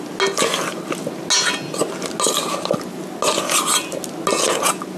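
Metal spoon clinking and scraping against a stainless steel mixing bowl as zucchini slices are stirred through egg batter, in irregular strokes.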